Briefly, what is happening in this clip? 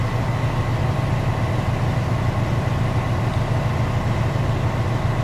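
2022 Freightliner truck's diesel engine running steadily at about 1200 RPM, held there on the gas pedal to build air brake pressure toward governor cutout, heard from inside the cab.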